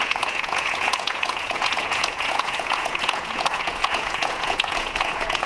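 Crowd applauding: a steady patter of many hands clapping.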